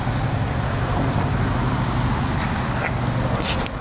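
Steady low rumble of road-vehicle noise, with a few brief clicks near the end.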